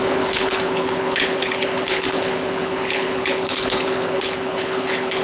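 Crispy cooked bacon being crumbled by hand: light, irregular crackles and snaps as the strips break apart between the fingers, over a steady faint hum.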